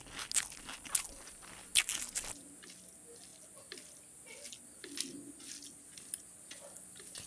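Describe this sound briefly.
Close-miked eating sounds of mutton biryani eaten by hand.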